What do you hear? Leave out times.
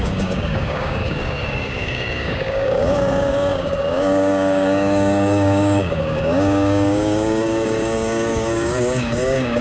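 KTM 50 Mini's small two-stroke single-cylinder engine pulling a child along a dirt track, its pitch rising and falling again and again as the throttle is opened and eased off.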